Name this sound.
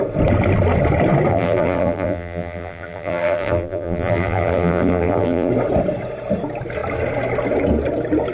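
diver's bubbles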